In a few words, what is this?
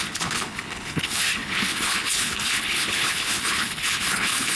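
trading cards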